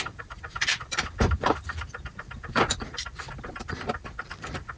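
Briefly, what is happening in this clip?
Sparse light metallic clicks and taps as pliers and small steel parts are worked off the brass plate of an antique clock movement.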